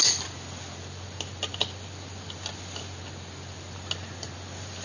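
A short, louder clack right at the start, then a few faint, scattered light clicks as the small parts of an opened airsoft gearbox are handled.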